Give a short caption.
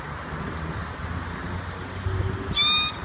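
Black cockatoos calling from a eucalyptus.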